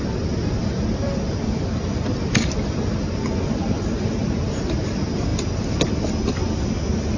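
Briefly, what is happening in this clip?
A steady low outdoor rumble with no clear source, of the kind wind on the microphone or distant traffic makes. A few small clicks sound through it.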